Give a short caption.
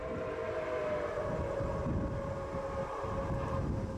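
Steam whistle of Nickel Plate Road 2-8-4 Berkshire steam locomotive No. 765 blowing long, steady blasts.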